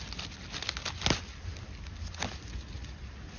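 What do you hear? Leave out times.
Rustling and crinkling of picked fiddlehead ferns being handled and sorted, with scattered sharp snaps.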